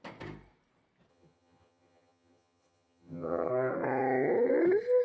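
Great Dane vocalizing: after a couple of faint short sounds, a long, low, wavering grumbling vocalization starts about three seconds in and rises in pitch near the end. It is the dog's insistent call to wake its owner.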